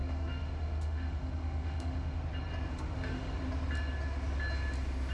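Canadian National train rolling by: a steady low rumble with a sharp wheel click about once a second.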